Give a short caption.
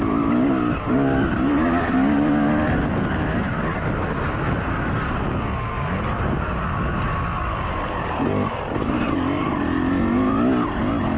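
Yamaha YZ250's single-cylinder two-stroke engine revving hard and easing off, over and over, as the motocross bike is ridden round the track.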